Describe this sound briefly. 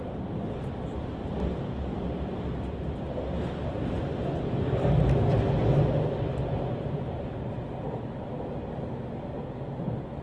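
Shiokaze limited express train running at speed, heard from inside the carriage.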